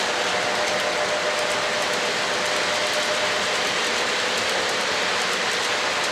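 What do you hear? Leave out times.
Freight train cars rolling past on the rails: a steady rolling rush with a faint hum running through it.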